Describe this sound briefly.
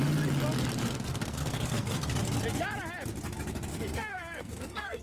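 Drag-racing cars' engines revving hard.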